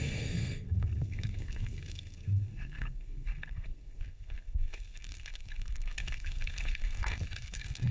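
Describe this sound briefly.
A scuba diver's breathing heard underwater.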